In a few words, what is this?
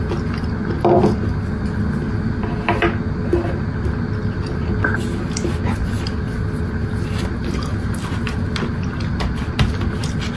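bowl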